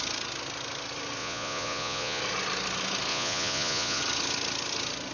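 2006 Mini Cooper's 1.6-litre petrol four-cylinder engine idling steadily, heard with the bonnet open. It runs normally, with no big abnormal noise.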